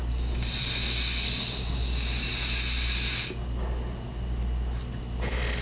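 Horizon Tech Arctic sub-ohm vape tank hissing for about three seconds as air is drawn through it while the coil fires at around 60 watts, followed near the end by a short breathy exhale.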